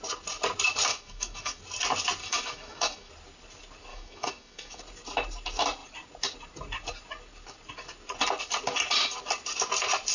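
Electric scooter wiring being pushed and worked by hand through an opening in the deck: irregular rustles, scrapes and small clicks of cable against the deck frame, with one louder click near the end.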